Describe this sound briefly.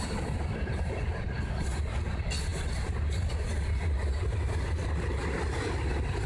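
Loaded rock hopper cars of a freight train rolling past, a steady heavy rumble of steel wheels on the rails with scattered sharp clicks.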